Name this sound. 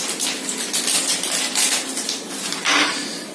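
plastic bag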